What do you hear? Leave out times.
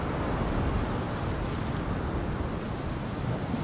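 Storm surf.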